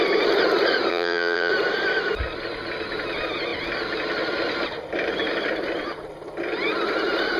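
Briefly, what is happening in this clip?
1/16-scale M1A1 Abrams remote-control toy tank driving, with the whine of its electric drive motors and gearboxes. The sound stops and restarts abruptly several times at edit cuts.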